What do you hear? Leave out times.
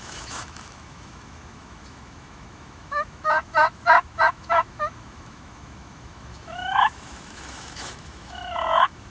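Wild turkey toms gobbling.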